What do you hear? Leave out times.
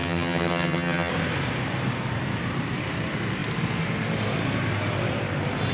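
Steady noise of road traffic.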